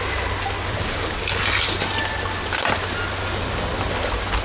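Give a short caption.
Irregular clicks and knocks of bamboo and dry firewood being handled and laid on a small wood fire, with the fire crackling.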